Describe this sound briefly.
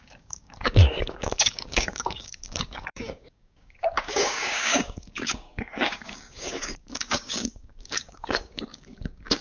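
Close-miked eating: bites and crisp, crunchy chewing in short irregular bouts, with a few brief pauses.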